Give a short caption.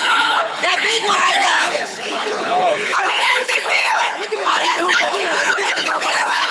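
Loud, overlapping chatter of several voices talking at once, with no clear words.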